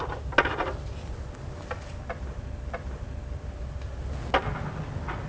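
Small glass nail polish bottles being picked up and set down on a shelf: a handful of light, irregularly spaced clicks over a low steady room hum.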